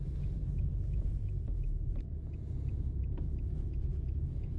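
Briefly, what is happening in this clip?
Steady low rumble of a car's engine and road noise heard from inside the cabin as the car drives.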